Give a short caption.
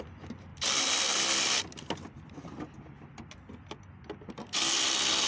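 Cordless power tool running in bursts as it spins a socket to drive in the bolts of a driveshaft U-joint's strap clamps.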